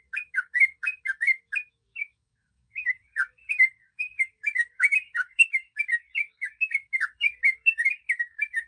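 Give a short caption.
Yellow-vented bulbul singing a fast, continuous run of bubbling, chattering notes.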